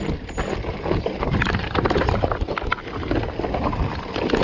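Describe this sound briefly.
Mountain bike rattling down a rocky track: tyres crunching over loose stones, with a continuous clatter of frame, chain and suspension knocks, and wind rumbling on the handlebar-mounted camera microphone.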